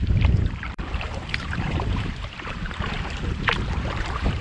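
Wind buffeting the microphone of a bow-mounted camera on a moving kayak, with short splashes and drips from paddle strokes in the water every second or so.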